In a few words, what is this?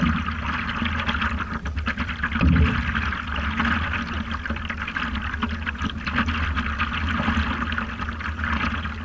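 water lapping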